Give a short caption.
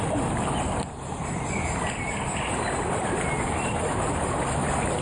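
Fast-flowing floodwater of the Weiße Elster river, a steady rushing of water that dips briefly a few times.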